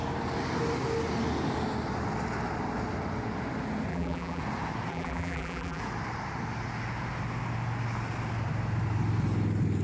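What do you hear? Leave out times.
Busy road traffic, with cars passing steadily and the low drone of heavy diesel trucks.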